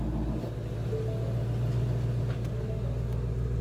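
2020 Shelby GT350's 5.2-litre flat-plane-crank V8, a freshly installed replacement engine, idling steadily with a deep rumble just after start-up, heard from inside the cabin. The lowest rumble settles slightly about half a second in.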